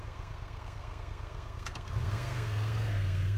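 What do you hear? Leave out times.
2022 Triumph Tiger 1200 Rally Explorer's 1,160cc inline three-cylinder engine idling steadily.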